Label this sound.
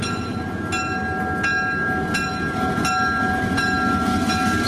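locomotive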